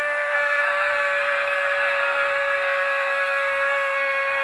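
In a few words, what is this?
commentator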